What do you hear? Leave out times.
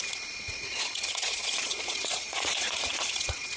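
Dry leaf litter rustling and crackling in scattered, irregular crackles, with a faint steady high-pitched tone throughout.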